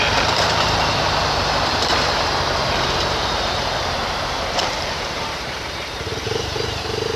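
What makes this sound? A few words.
motorcycle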